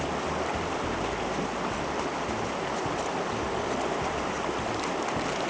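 A river flowing over rocks: a steady, even rush of water.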